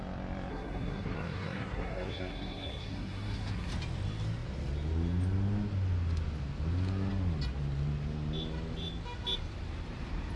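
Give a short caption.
Busy street traffic: vehicle engines revving as they pass, with short horn toots.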